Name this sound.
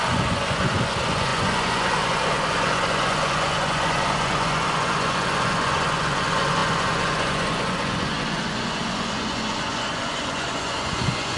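diesel engine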